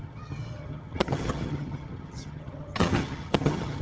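Aerial fireworks shells bursting: three sharp bangs, about a second in and twice close together near three seconds, each with an echoing tail.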